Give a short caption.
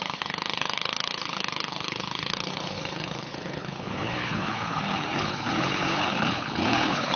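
Trials motorcycle engines running and revving as the bikes climb a rocky slope.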